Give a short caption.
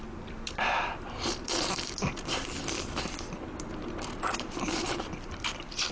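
Crunching and chewing on spicy stir-fried swimming crab, crab shell cracking between the teeth in many short crackles and clicks.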